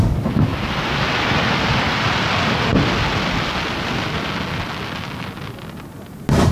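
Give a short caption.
Aerial firework shells bursting.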